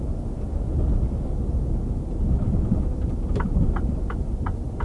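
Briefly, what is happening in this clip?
Mercedes-Benz Actros 1848 truck heard from inside the cab at highway speed.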